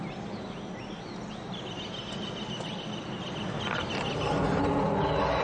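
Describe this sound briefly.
Outdoor ambience of an abandoned, overgrown place: scattered bird chirps and small clicks over a low hum.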